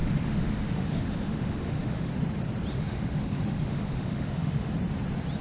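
Steady wash of sea surf, with a few faint, short bird chirps over it.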